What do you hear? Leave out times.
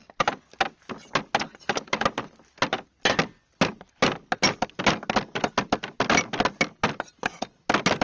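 Cleavers chopping on thick round wooden chopping blocks in quick, uneven strikes, several knives at once, cracking through raw chicken feet and later cutting a root and lemongrass stalks.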